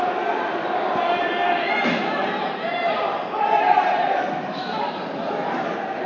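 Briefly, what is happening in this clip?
Dodgeball play in a large gym hall: players' voices calling out across the court, echoing, with rubber dodgeballs bouncing on the court floor.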